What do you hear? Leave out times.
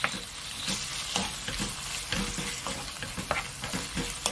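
Squid pieces and a spoonful of chili-paste sauce sizzling in hot oil in a wok, stirred with a wooden spatula that knocks and scrapes against the pan in frequent, irregular strokes over a steady frying hiss.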